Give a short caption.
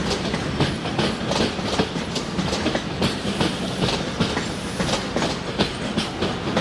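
Container freight wagons rolling past, their wheels clattering steadily over the rail joints in a fast, unbroken stream of clicks over a low rumble.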